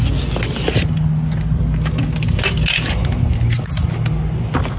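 Rustling and crackling of paper backing and tape being handled, with scattered small clicks and one sharp click about three seconds in.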